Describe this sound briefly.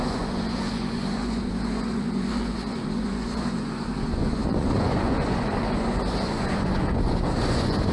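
A sailing yacht's engine runs steadily under way with a low, even hum.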